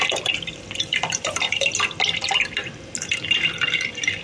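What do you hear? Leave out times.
Green yanang-leaf juice draining through a perforated metal strainer into a pot.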